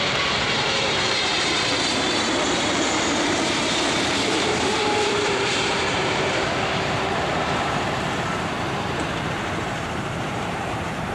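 Boeing 777-300 jet engines running as the airliner passes low overhead on final approach: a loud, steady roar with a whine that falls in pitch as it goes by, then eases slightly as it moves away.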